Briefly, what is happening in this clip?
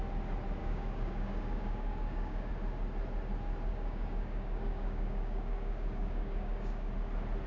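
Steady machinery drone, a continuous low hum with several constant tones under an even rushing noise.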